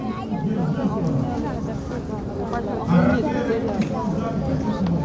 Dzerginsk, near Nikolo-Ugreshsky Monastery, St. Nicholas the Miracle-Worker day